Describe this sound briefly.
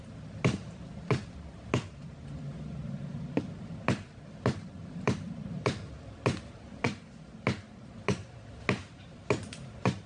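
A sharp hand-held stone chopping at the base of a green sapling, each blow a sharp knock.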